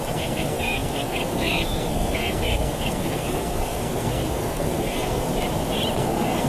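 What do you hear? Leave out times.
Steady outdoor hiss from a nest-cam microphone.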